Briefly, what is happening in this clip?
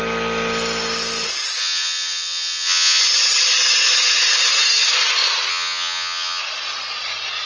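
Angle grinder cutting through the seized steel of old sway bar links, a harsh metal-on-metal grinding in two long runs.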